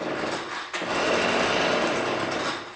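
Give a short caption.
Echo PB-2620 leaf blower's small two-stroke engine being pull-started from cold.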